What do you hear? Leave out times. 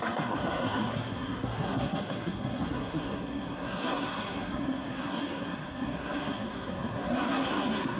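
Double-stack intermodal freight train rolling past at steady speed.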